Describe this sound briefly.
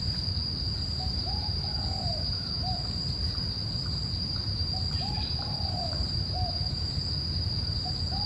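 Forest ambience: a steady, high-pitched insect drone.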